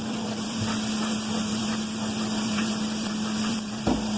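Chopped bacon sizzling in a frying pan over a steady low hum, with a single thump about four seconds in.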